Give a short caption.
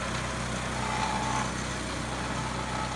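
Small engine running steadily, driving a flywheel-type pitman-arm log splitter.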